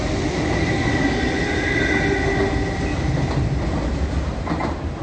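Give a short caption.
MTR mid-life-refurbished Metro-Cammell electric train running past: a steady rumble of wheels on rail with a high steady whine.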